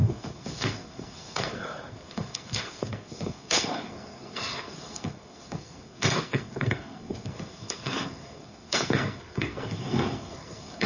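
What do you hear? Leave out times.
Hands whipping twine around a rope lead line on a wooden table.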